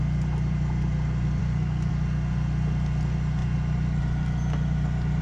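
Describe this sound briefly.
Kubota M135GX tractor's diesel engine idling steadily, a constant low drone.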